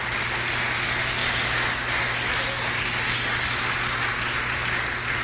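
Congregation applauding, a steady clapping from many hands.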